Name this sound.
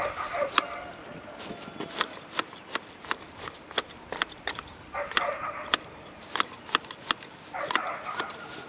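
grass shears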